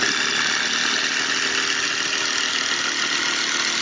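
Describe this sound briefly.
Cordless drill driving screws into a 2x3 wooden strip set against a galvanized sheet-metal box: a few short runs.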